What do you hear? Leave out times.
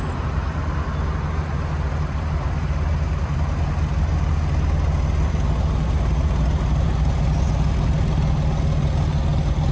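Porsche 993's air-cooled flat-six engine idling steadily. It is a little louder from behind the car at the exhaust and a little softer from the front.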